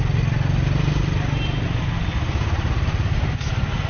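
Engine of a bajaj auto-rickshaw idling close by in stalled traffic, with motorcycle engines and the voices of a street crowd around it.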